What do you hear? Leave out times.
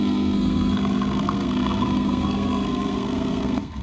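DeLonghi Dedica espresso machine's vibration pump buzzing as it pulls a shot into the cup.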